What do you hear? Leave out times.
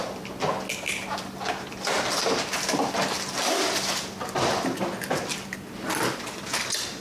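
Crab legs being broken and picked apart by hand: irregular shell cracks and clicks, with close-up eating noises.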